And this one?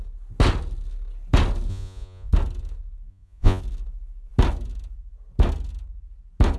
Made this sound only using my hands to bang the downstairs window at a bookstore called Nerman's Books and Collectibles on Osborne Street.